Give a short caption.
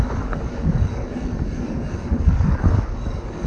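Wind buffeting the microphone of a camera on a moving mountain bike, mixed with the uneven rumble of the bike rolling over a dirt trail.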